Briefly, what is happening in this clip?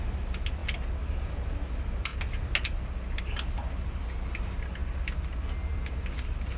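Irregular sharp metallic clicks and clinks of a combination wrench working the bolts on a truck transmission's output yoke, over a steady low hum.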